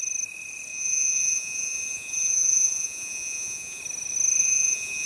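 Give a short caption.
Crickets chirping.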